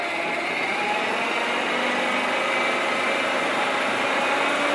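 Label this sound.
electric drill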